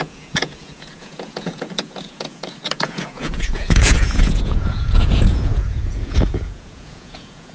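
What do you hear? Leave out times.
Scattered clicks and scrapes of a screwdriver and plastic door-panel trim on a Nissan Pathfinder being pried and lifted out.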